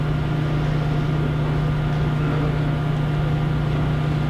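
Steady low electrical or ventilation hum with a faint even hiss: room tone, no speech.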